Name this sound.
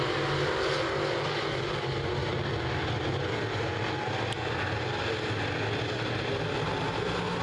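race car engines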